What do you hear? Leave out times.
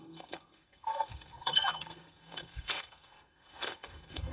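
Hand-cranked well windlass turning slowly while a bucket is lowered on its chain.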